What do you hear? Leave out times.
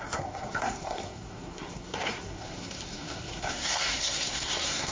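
Strips of food dropped into hot oil in a stainless steel pot, with a few light taps against the pot.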